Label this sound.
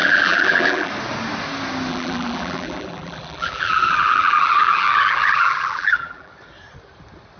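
car engine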